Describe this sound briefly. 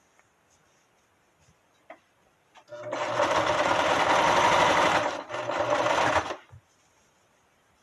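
Electric sewing machine stitching a straight seam through thick terry towelling. It runs in two bursts.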